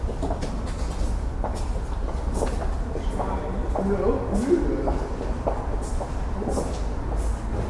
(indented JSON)
{
  "title": "Husemannstraße, Berlin, Germany - Night, spring, conversation",
  "date": "2015-08-30 22:41:00",
  "description": "Sidestreet, Berlin, three people conversation, doors slammed, quiet night",
  "latitude": "52.54",
  "longitude": "13.42",
  "altitude": "59",
  "timezone": "Europe/Berlin"
}